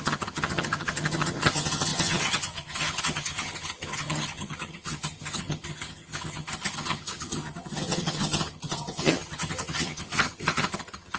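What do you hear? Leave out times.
Fast, continuous typing on a Spartan GK-002 semi-mechanical ('mechanical feel') membrane gaming keyboard with floating keycaps: a dense clatter of keystrokes with a few brief pauses.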